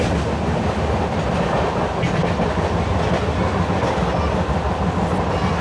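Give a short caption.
LHB passenger coach of an Indian express train running on the track: a steady low rumble of wheels on rail, with sharp clicks at uneven spacing as the wheels pass over rail joints.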